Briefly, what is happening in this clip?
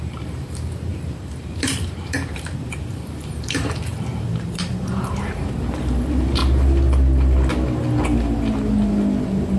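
Close-up chewing of soft boiled vegetables and meat, with sharp clicks of a fork against the plate.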